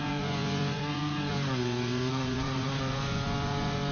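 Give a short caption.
Renault Twingo Cup race car engine heard from inside the cockpit under hard acceleration.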